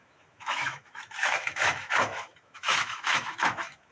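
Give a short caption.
Kitchen knife cutting a head of iceberg lettuce on a wooden cutting board: irregular knocks of the blade on the board with the crisp crunch of the leaves.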